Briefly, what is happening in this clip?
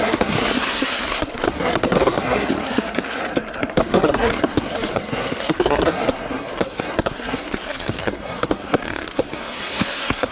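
Fireworks going off without a break: a dense run of bangs and crackling from aerial shells and rising comets, one after another.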